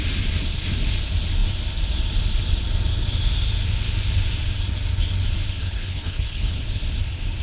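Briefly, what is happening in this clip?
Motorcycle under way at road speed.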